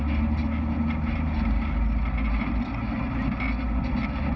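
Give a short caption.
Side-by-side UTV's engine running steadily while driving, its pitch rising and falling a little with the throttle.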